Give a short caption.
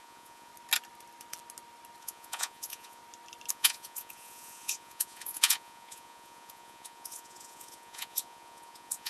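Sparse, irregular light metal clicks and clinks of hand tools being handled around the engine bay during spark plug work, over near silence.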